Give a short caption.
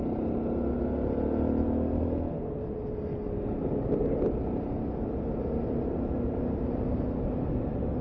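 Honda Monkey 125's small single-cylinder engine pulling away and accelerating.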